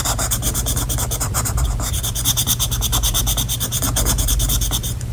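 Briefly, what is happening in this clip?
Colored pencil shading on sketchbook paper.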